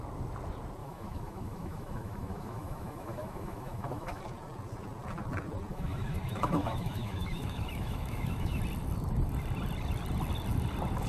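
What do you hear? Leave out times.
Wind buffeting the microphone over lapping water.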